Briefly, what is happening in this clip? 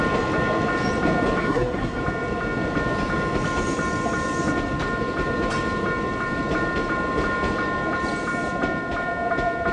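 An Autotrol level-crossing bell rings with quick, evenly spaced strikes and a steady metallic tone.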